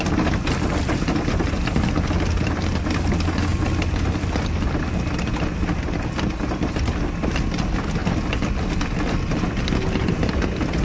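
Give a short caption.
Parcel packaging being handled and opened by hand: plastic mailer and cardboard rustling, crinkling and tearing, with many small crackles and clicks over a steady background hiss.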